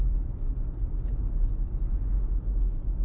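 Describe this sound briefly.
Steady tyre-on-road rumble and wind noise inside the cabin of a 2021 Ford Mustang Mach-E AWD electric SUV, with no engine note, as the car slows from motorway speed.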